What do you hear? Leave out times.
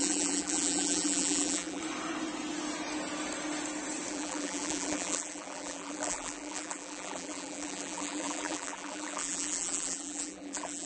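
TIG welding arc from a Caldweld TIG 250 GP welder, hissing and buzzing as a bead is run on steel plate, over a steady hum.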